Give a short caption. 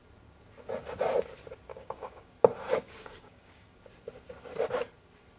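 A knife cutting through soft bread dough and scraping on a wooden board.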